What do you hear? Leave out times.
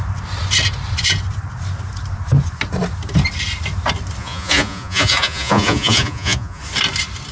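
Hands working the fuel filter off the top of a 7.3 IDI diesel engine: scattered clicks, taps and rubbing of metal fittings and the filter housing.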